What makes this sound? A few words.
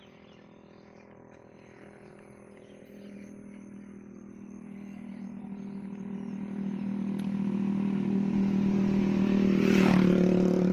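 vehicle engine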